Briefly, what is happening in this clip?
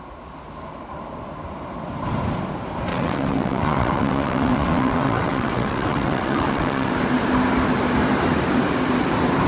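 Madrid Metro Line 5 2000-series train arriving in an underground station.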